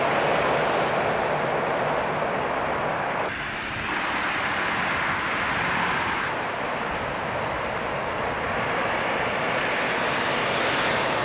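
Steady outdoor road traffic noise, changing abruptly about three and a half seconds in, then a train crossing a steel truss rail bridge near the end.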